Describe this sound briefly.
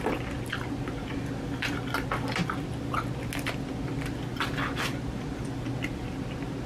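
Close-miked chewing and mouth smacks of a person eating boiled crawfish.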